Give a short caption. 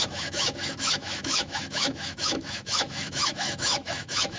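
Hand saw cutting through bamboo in steady, even back-and-forth strokes.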